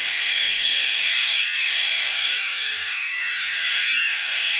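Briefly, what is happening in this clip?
Electric shaver running with a steady buzz as it is worked over beard stubble on the neck and jaw for touch-ups.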